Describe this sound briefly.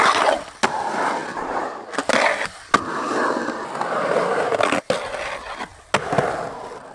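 Skateboard rolling and carving through a concrete bowl, wheels on concrete.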